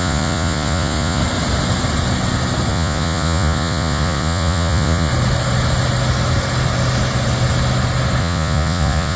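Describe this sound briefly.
International Harvester Axial-Flow combines harvesting soybeans: diesel engine and threshing machinery running steadily under load, a deep even hum.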